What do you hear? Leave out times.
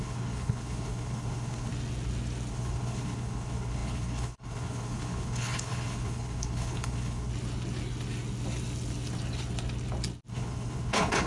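A steady low mechanical hum, likely a kitchen appliance motor, broken by three brief dropouts.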